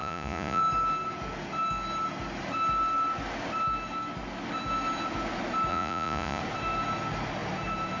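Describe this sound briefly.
Fire engine reversing.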